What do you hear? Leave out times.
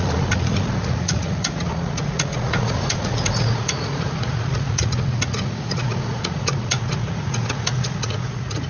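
Quick metallic clicks and clinks of a spanner working a bolt on a car's front lower control arm, over a steady low hum.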